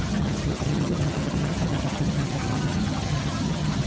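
Heavy rain pouring down, with water running off a roof edge and splashing onto stone paving. Dense, even rain noise with irregular low thuds several times a second.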